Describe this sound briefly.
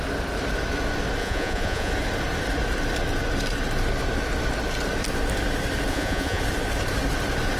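Inside a moving car on a snowy, slushy road: the steady low rumble of engine and tyres, with a few short sharp clicks scattered through it.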